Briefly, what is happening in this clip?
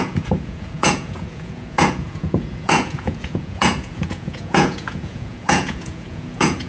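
A kukri blade chopping into a wooden stump.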